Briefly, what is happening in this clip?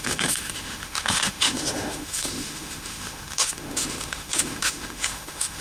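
A sheet of A5 copy paper being folded and creased by hand close to the microphone.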